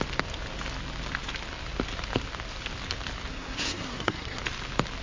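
Rain drumming steadily on an umbrella, with a few louder single drops striking the canopy.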